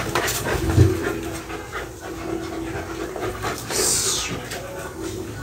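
Black mixed-breed dog panting faintly, out of breath from bite-and-tug work.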